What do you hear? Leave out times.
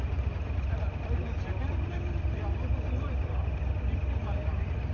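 Decorated heavy truck's diesel engine idling steadily, a deep even hum, with people talking around it.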